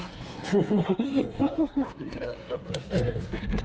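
A man talking and laughing, with a run of short chuckles about a second in.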